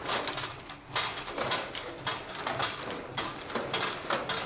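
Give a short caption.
Sticker labeling machine running: a steady clatter of mechanical clicks and knocks, with a faint high whine over the first part.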